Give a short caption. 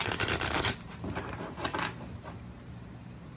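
A deck of oracle cards shuffled by hand.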